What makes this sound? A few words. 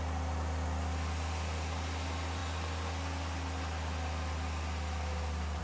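engine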